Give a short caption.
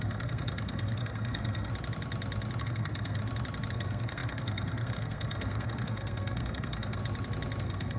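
Ashford Elizabeth II spinning wheel running steadily under treadling while plying, the turning wheel, flyer and bobbin giving a continuous even whir with a low hum.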